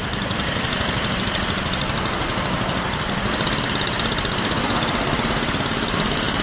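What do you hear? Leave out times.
Motorbike riding slowly in dense city traffic: a steady mix of its own engine and the surrounding vehicles' engines and tyres.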